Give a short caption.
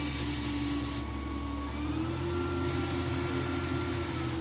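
Truck-mounted crane's engine running at raised revs.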